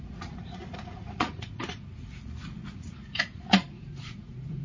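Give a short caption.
A long screwdriver working at the mounting of a Kawasaki Barako motorcycle's old rear fender as it is taken off: irregular sharp clicks and knocks of tool against fender and fastener, about eight in all, over a steady low hum.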